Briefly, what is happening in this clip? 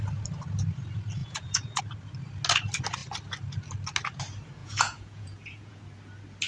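Close-miked eating sounds: chewing, with scattered sharp clicks and crackles as a plastic spoon scoops a crisp puri topped with curd from the tray.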